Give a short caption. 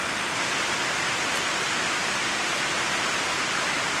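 Steady rushing of falling water from a waterfall, an even, unbroken roar.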